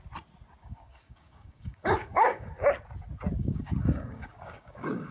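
Dogs at rough play: three sharp barks in quick succession about two seconds in, followed by lower, rougher dog noises.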